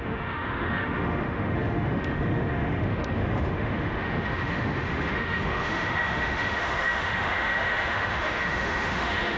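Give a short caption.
Airbus A320's twin jet engines spooling up to takeoff thrust and running at full power through the takeoff roll.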